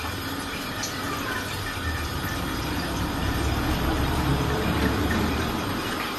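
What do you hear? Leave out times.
Milky liquid poured slowly from a plastic jug through a cloth-lined strainer into a pot in a steel sink: a faint, steady trickle of liquid.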